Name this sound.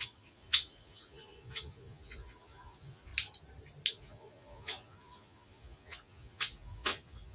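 chewing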